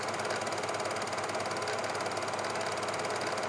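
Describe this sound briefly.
Super 8 cine projector running: a steady mechanical whirr with a fast, even clatter of the film being pulled through the gate.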